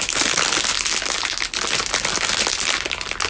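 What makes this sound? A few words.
plastic wrapper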